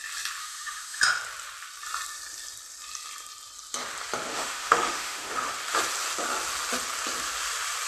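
Chopped tomato and onion sizzling in hot oil in a metal kadhai, frying for a tempering, while a steel ladle stirs them. The ladle scrapes and taps against the pan, more often in the second half.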